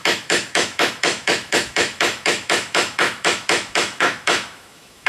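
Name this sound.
hammer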